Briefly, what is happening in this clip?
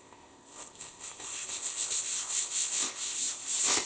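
A paper towel is rubbed in quick back-and-forth strokes against a cutting mat, giving a dry scratchy rustle.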